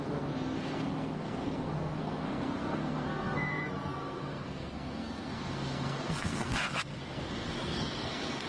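Car engine running as the convertible, top down, pulls away and drives off, with engine hum and road and wind noise. There are a few brief knocks about six seconds in.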